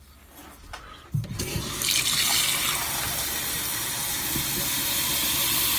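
Kitchen faucet turned on about a second in, after a light knock or two, then running a steady stream of water into a glass Pyrex measuring cup, growing slightly louder as the cup fills.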